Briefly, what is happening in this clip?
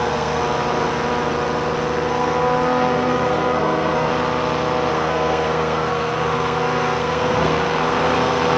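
Tandem paramotor engine and propeller running steadily in flight.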